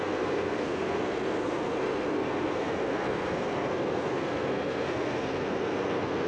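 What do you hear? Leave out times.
Freight train's open hopper cars and tank cars rolling past: a loud, steady, unbroken noise of steel wheels running on the rails.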